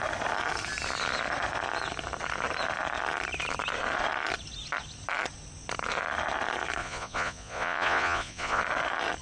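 A dense, frog-like croaking chorus that swells and breaks off. It drops out briefly about halfway, where two sharp clicks sound, and again near the end.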